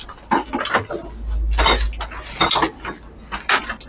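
Tableware being handled: scattered clicks and taps of chopsticks against plastic takeout trays and a small plastic sauce cup.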